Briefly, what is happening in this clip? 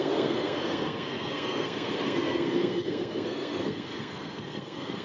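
Business-jet turbofan engines. First a Bombardier Global 6000 climbs away after takeoff with a steady hum.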